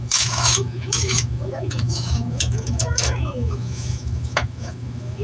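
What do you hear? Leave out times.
A spoon scraping and clinking against a glass bowl as sticky cookie dough is scooped out, making a scatter of sharp clicks in small clusters, with soft dabs as mounds of dough are set on a parchment-lined baking sheet.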